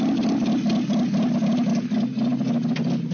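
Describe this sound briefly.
Land Rover 2.25-litre petrol four-cylinder engine running with no exhaust system, gases exiting straight from the exhaust manifold.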